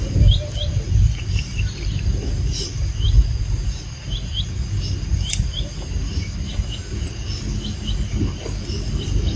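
Outdoor ambience: a steady high-pitched insect drone with scattered short bird chirps over a low rumble.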